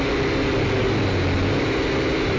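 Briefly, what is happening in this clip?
Syma toy drone's small electric motors and propellers whirring loudly, heard close up through the drone's onboard camera microphone, the pitch drifting a little up and down as it flies.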